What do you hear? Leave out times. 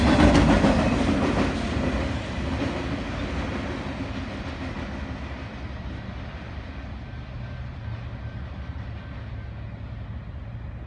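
Freight train of autorack and box cars rolling past on the rails, wheels clattering.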